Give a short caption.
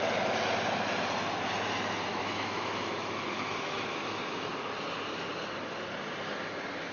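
SBB Cargo shunting locomotive rolling past on the rails, its engine running and wheels on the track.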